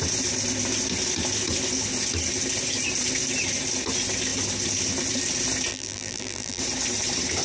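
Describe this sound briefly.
Kenmore Series 90 top-loading washing machine filling its tub with water: a steady rush of water over a faint motor hum.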